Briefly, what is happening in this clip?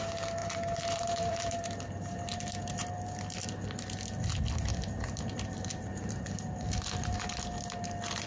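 Small clear plastic parts bag crinkling and rustling in the hands, with scattered light clicks, as tiny metal RC coupler parts are worked out of it.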